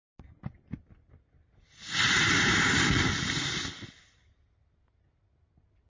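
PVC-cased rocket motor with sugar propellant firing on a ground test stand: a loud rushing burn starts suddenly about two seconds in, holds for just over a second, then dies away over the next second. It burns through cleanly without exploding, a good static test. A few faint clicks come before it.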